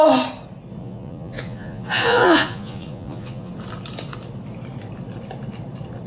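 A woman's long drawn-out "ahh" of fullness that falls in pitch, then a second, shorter sigh about two seconds later. After that, faint small clicks as she sips from a glass of ice water.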